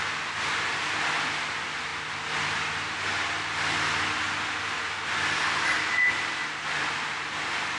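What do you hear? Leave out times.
A man breathing hard, winded from burpees.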